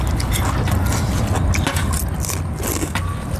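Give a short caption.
Two people eating rice noodles in broth: slurping, chewing, and metal spoons and forks clinking on dishes in many short, irregular clicks, over a steady low rumble.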